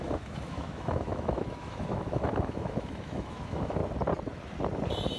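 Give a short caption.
Wind rushing over the phone's microphone and road traffic noise during a ride.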